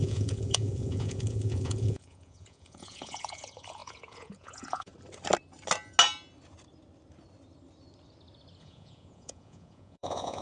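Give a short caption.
A run of camp-cooking sounds cut together. First a wood fire burning in a steel stove, with a low rumble and sharp crackles.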